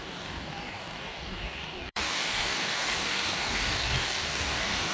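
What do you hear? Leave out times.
Mountain stream rushing over rocks.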